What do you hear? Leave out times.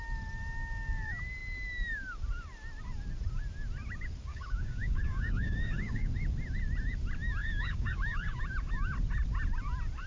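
Coyote vocalizations: a long, slowly falling howl, a shorter howl.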